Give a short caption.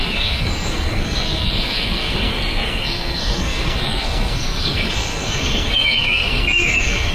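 Small birds chirping and calling in a busy chorus of short high calls.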